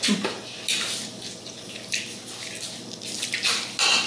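Eating utensils clinking against dishes during a meal: a handful of separate light clicks and taps, the sharpest near the end.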